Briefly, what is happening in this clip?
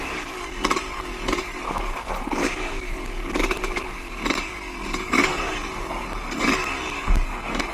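Two-stroke dirt bike engine blipped in short bursts over and over, the revs falling away between them.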